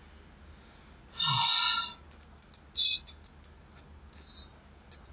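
A man's short, low, wordless vocal sound, falling in pitch, about one and a half seconds in, followed by a few brief high ticks.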